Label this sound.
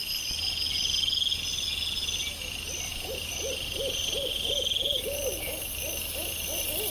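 cricket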